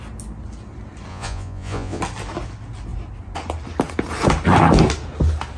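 Labrador puppy mouthing and tossing a plush toy with a cardboard tag attached: scattered rustles and light knocks, with a louder scratchy rustle lasting about half a second near the end.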